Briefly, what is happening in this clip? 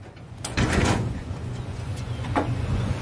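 Ford F-250 pickup's engine idling steadily.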